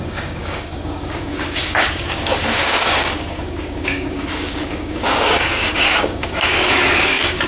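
Cardboard pizza box being handled and its lid opened: bursts of cardboard scraping and rustling, with one sharp knock near the end, over a steady low hum.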